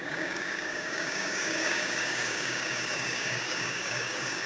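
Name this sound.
blender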